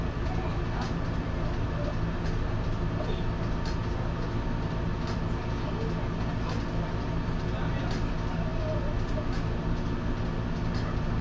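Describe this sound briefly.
Steady hum and running noise of an electric railcar standing at a station, with faint scattered clicks.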